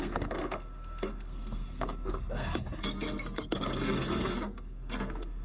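Steel tow chain and hooks clinking and clanking against each other and the ribbed aluminium flatbed deck as they are handled and dragged into place, in irregular knocks with a stretch of scraping, over a steady low drone.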